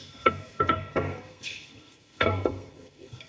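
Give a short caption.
Wooden rolling pin rolling out dumpling dough on a stone countertop.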